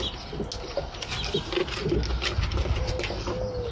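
Puppies mouthing and chewing at a wooden board, with scattered sharp clicks of teeth and claws. A few soft, low calls come about halfway through, and one drawn-out call comes near the end.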